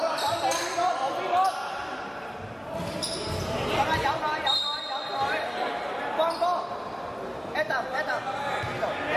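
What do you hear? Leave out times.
A basketball bouncing again and again on a hardwood court, with players' voices, echoing in a large sports hall.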